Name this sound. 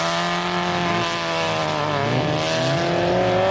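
rally car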